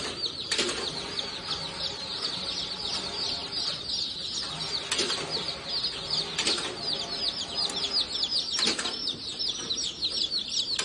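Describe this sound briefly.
Many day-old chicks peeping in a dense, continuous chorus of short falling calls. The clicks and knocks of a chick weighing and sorting machine come through it now and then, as its trays tip chicks into the grading chutes.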